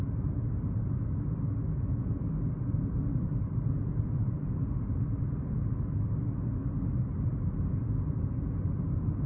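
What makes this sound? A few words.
car interior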